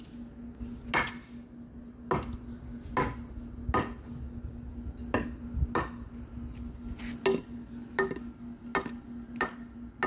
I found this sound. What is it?
Sound effects > Objects / House appliances
WOODImpt-Samsung Galaxy Smartphone, CU Board Hits Nicholas Judy TDC
Wooden board hits.